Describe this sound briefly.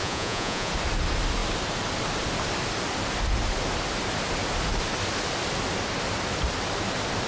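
Steady rush of creek water, an even hiss, with a few soft low thumps scattered through it.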